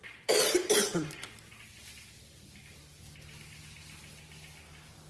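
A woman coughing twice in quick succession, about half a second in; she has a sore throat.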